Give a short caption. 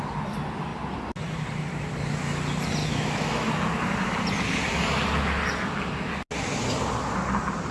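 Steady city road traffic noise, cars running past on the street, with two brief drop-outs where the clips are cut together.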